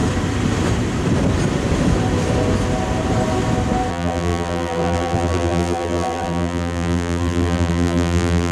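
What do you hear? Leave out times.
Coal hopper cars of a freight train rolling past at a grade crossing: a steady rumble and clatter of steel wheels over the rail joints.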